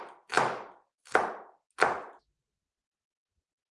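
Kitchen knife chopping vegetables on a cutting board: four sharp chops a little under a second apart, each with a short ringing tail, stopping about two and a half seconds in.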